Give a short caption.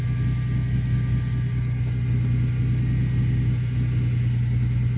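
A 1998 Ford Mustang's engine idling steadily with an even low hum.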